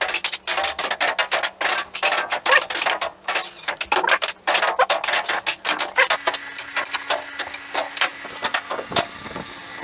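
Irregular clicks and knocks of tools being handled on a wooden workbench, dense for about six seconds and sparser after that, over a faint steady hum.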